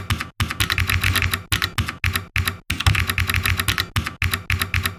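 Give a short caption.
Typing on a computer keyboard.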